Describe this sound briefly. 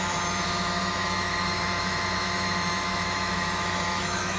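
Electric heat gun running with a steady fan whir, heating a lead jig head for powder painting.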